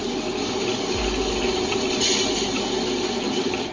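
Tabletop wet grinder running, its stone rollers turning in the steel drum and grinding soaked idli rice with water: a steady wet sloshing and grinding noise.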